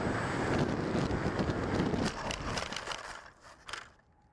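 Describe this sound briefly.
Onboard sound of a TechOne Mercury RC foam plane in flight: loud wind rush over the airframe with the whine of its electric motor and propeller.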